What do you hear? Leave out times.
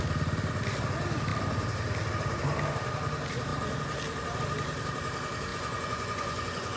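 A motor vehicle engine running with a steady whine and road noise.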